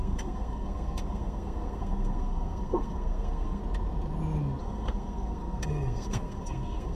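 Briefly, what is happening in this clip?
A car driving slowly, heard from inside the cabin: a steady low engine and road rumble, with scattered small clicks and rattles.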